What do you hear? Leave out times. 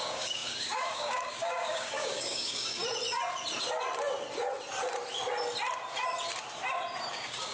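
Dogs barking, one bark after another with hardly a pause.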